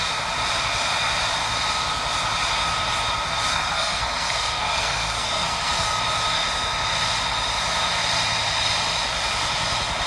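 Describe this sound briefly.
F-35A Lightning II's single Pratt & Whitney F135 turbofan running at ground idle: a steady, loud jet whine with high-pitched tones that waver slightly.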